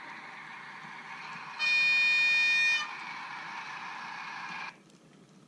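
Model diesel locomotive sounding its horn once, a single steady note of just over a second, over the steady running noise of the model train. The running noise cuts off suddenly about four and a half seconds in, followed by a small click.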